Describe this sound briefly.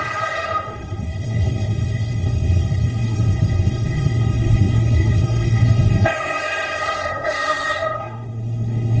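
D19E diesel-electric locomotive approaching with a passenger train, its engine hum growing louder.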